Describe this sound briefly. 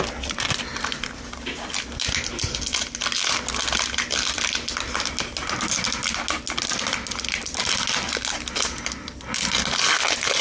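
Foil wrapper of a 2015 Bowman Chrome baseball card pack being torn open and crinkled by hand.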